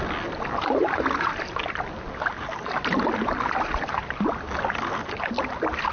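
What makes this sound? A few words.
kayak paddle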